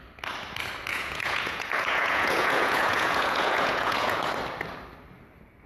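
Audience applauding. The clapping starts suddenly under half a second in, swells, then dies away about two-thirds of the way through.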